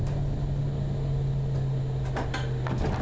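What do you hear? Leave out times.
Zurich VBZ tram running along its track.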